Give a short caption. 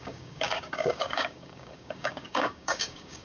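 Small cardboard product boxes being handled and shuffled: irregular light taps and rustles as they knock together and slide against one another.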